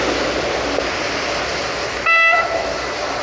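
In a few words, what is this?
diesel multiple unit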